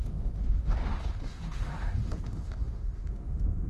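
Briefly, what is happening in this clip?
A hooked fish splashing at the surface of shallow, weedy water as it is drawn toward a landing net, in several separate splashes.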